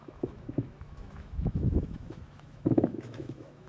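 Footsteps and shuffling on wooden deck boards, with a few light knocks, and a brief voice sound about three seconds in.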